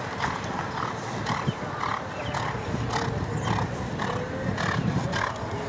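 A horse's hooves striking the sand arena footing at a canter, a dull beat about every half second.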